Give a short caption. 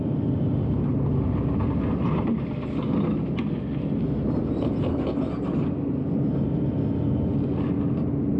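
Takeuchi TB2150 excavator's diesel engine running steadily at working speed, with occasional knocks.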